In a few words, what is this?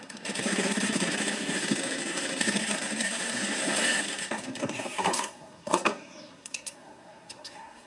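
sewing machine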